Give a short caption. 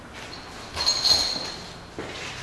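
Canvas-jacketed fire hose being dragged and laid out across a concrete floor, mixed with footsteps.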